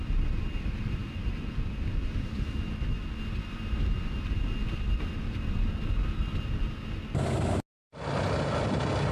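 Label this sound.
vehicle engine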